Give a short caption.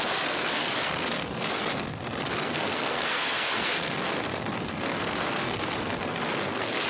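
Freefall wind rushing hard over a camera microphone during a skydive, a loud, steady buffeting hiss that dips briefly a few times.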